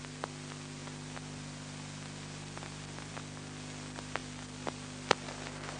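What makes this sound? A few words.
film soundtrack noise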